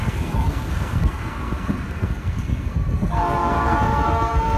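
A train locomotive's horn sounds a steady multi-note chord from about three seconds in, over the low rumble and wind noise of the moving train.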